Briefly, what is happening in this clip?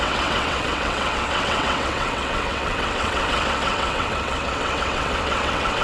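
Tata 407's four-cylinder diesel engine idling steadily, with a faint steady high whine over the rumble, while the power steering is worked.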